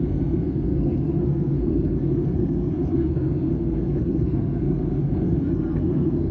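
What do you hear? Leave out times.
Steady low cabin drone of a Boeing 737-800 on approach, the engine and airflow noise heard from inside the cabin at a window seat behind the wing.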